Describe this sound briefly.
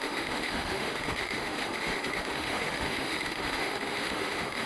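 Steady rushing wind and road noise on a moving microphone, descending a mountain road at speed.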